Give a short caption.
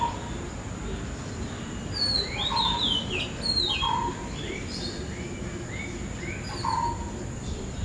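Wild birds calling: three bouts of high, quickly falling chattering phrases.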